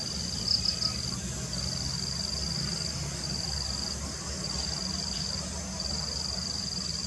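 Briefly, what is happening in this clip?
Insects trilling steadily at a high pitch, in long stretches broken by short pauses, over a low steady rumble.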